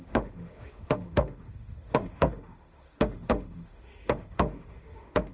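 Rawhide frame drum struck with a padded beater in pairs of deep beats, one pair about every second, a heartbeat rhythm.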